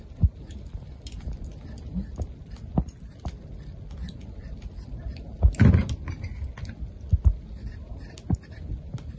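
Small knife cutting and scraping the skin off a potato: a scattered string of soft clicks and scrapes, with one louder thump about five and a half seconds in.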